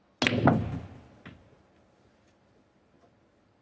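Snooker cue striking the cue ball into the black at close range: a sharp click with a short rattle that dies away quickly. A second, smaller knock follows about a second later.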